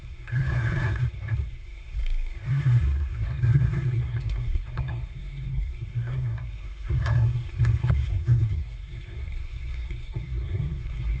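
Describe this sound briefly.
Smaragd sailboat under way: water rushing along the hull and a steady, gusting low rumble of wind on the microphone, with scattered knocks and clicks from crew and gear on deck.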